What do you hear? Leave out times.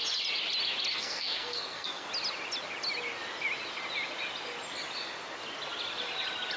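Songbird singing.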